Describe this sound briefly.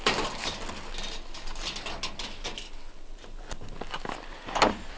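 Handling noise from a long, thin ribbed ceiling panel being carried and laid on a pickup truck's tailgate.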